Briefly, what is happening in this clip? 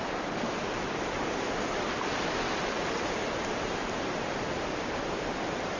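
Steady wash of ocean surf breaking and running up a sandy beach, an even rushing noise with no distinct events.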